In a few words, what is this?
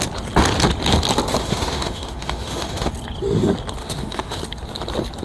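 plastic bag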